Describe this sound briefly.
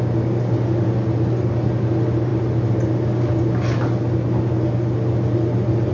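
A steady low machine hum throughout.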